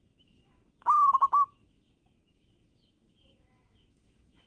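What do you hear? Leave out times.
Zebra dove (perkutut) cooing.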